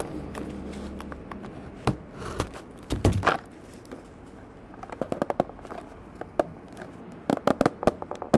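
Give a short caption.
Hands opening a cardboard trading-card box and its crinkly wrapper.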